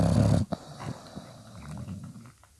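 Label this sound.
dog snoring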